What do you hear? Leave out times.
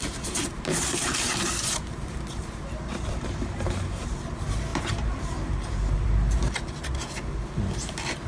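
A ribbon being pulled off a paperboard cake box and the box opened by hand: rustling, scraping and light taps of cardboard flaps.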